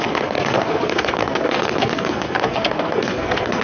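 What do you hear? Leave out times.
Fireworks display.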